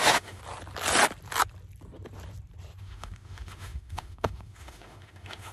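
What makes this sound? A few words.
Velcro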